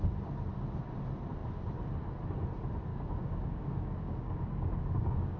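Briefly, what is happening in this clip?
Steady road noise from a 2023 Tesla Model Y's tyres on a wet highway: a continuous low rumble with a hiss over it. The car is electric, so no engine is heard.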